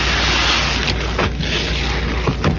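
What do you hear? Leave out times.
Gloved hands squeezing and wringing a sponge soaked in foamy lime Ajax cleaning solution in a metal bowl. Wet squelching and sloshing comes in surges with a fizzing hiss of foam, broken by a few sharp clicks.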